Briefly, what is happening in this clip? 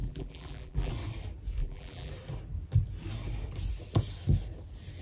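A sheet of origami paper being folded and pressed flat by hand: rustling and the swish of fingers rubbing along the creases, with a few light clicks.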